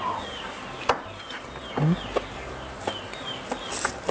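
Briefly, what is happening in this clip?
A man slurping and chewing a mouthful of fried instant noodles (Indomie goreng), with short wet clicks and a few brief hissing slurps, close to the microphone.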